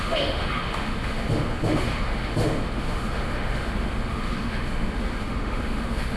大同醫院, Kaohsiung City - In the hospital lobby
In the hospital lobby